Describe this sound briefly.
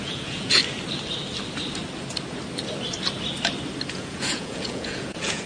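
Close-up eating sounds: chewing and smacking of rice and spicy duck head, with several sharp clicks of chopsticks against a bowl.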